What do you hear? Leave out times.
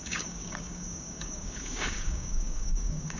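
Steady high-pitched chorus of insects such as crickets or katydids.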